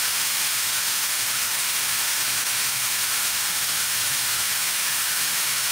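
Stir fry sizzling in hot oil in the pan: a steady, even hiss.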